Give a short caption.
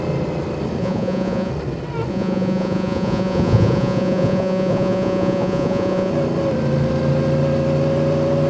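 Yamaha MT-10's crossplane inline-four engine under way.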